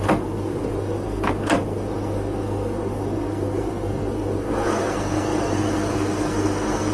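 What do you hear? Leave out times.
Several clicks and knocks as a DC600A data cartridge is pushed into a Cipher 5210XT tape streamer and latched.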